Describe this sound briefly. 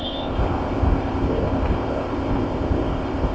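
Steady low background rumble, an even noise without any clear rhythm or distinct knocks.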